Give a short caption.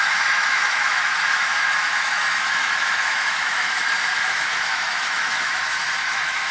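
An N scale model train running on the layout.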